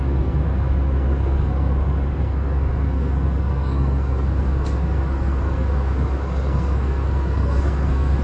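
Desk circulator fan running, a steady rush of air with a strong low rumble on the microphone. A faint click comes about five seconds in and a soft low thump near the end.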